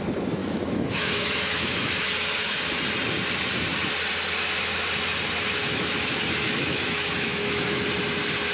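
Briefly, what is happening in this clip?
Skid steer engine running while its hydraulic rotary gutter broom sweeps, a loud, steady noise.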